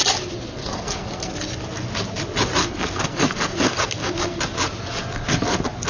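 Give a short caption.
Rusty steel blade of a pair of sewing snips being scrubbed with a small abrasive stick to strip the rust.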